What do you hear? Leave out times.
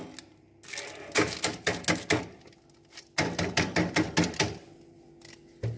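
Samsung microwave oven: clattering knocks and a thud as the plate and door are handled.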